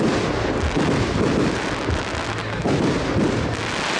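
Fireworks display: aerial shells bursting overhead in a dense, continuous crackle, with a few low thuds mixed in.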